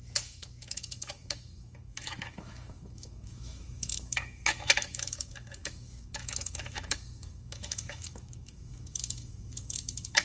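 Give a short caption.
Ratcheting torque wrench with a crow's foot clicking in irregular clusters as it is worked back and forth, turning the reverse-threaded pullout of an injector-removal tool to draw a fuel injector out of a BMW N55 cylinder head. A low steady hum runs underneath.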